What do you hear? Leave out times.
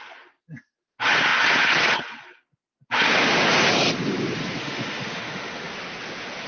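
Countertop blender puréeing tomatoes, its motor switched on and off in a run of short pulses and longer bursts.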